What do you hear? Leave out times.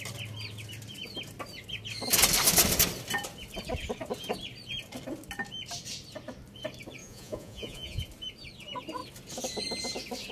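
Chickens clucking, over a continual run of short, high chirps.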